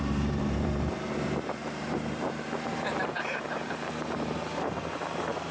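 Kawasaki Mule side-by-side utility vehicle's engine idling with a steady low hum. About half a second in, the hum drops away abruptly and gives way to the sound of the vehicle on the move: wind on the microphone, road noise, and frequent small clicks and knocks.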